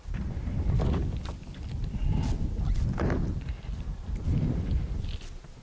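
Rear ramp door of an enclosed car trailer being lowered by hand: low rumbling with a few knocks and clanks as it swings down, the sharpest knock about three seconds in.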